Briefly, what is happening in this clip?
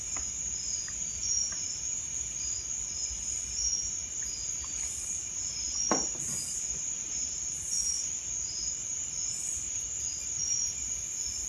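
A few soft taps and knocks as balsa tail parts are handled and pressed down on a workbench, over a steady high-pitched chirring background with short repeating pulses.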